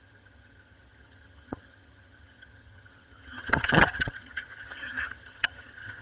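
Knocks and scrapes on large rock blocks at the water's edge, loudest in a burst about halfway through, followed by scattered knocks and water sloshing against the rocks.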